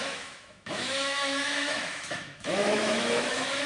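Electric immersion hand blender running in a tall beaker of cream and strawberries, in three bursts with short stops between. At each start the motor whine rises as it spins up, then holds steady.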